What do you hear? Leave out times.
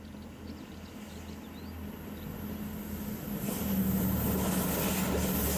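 MAN 2000 diesel-hydraulic railcar passing.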